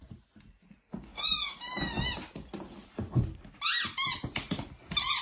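Squeaker in a plush toy squirrel squeaking in short rising-and-falling squeals, in quick groups about one and a half seconds in, around four seconds and near the end, as an Alaskan Malamute puppy bites and tugs at it. Low thumps of movement lie underneath.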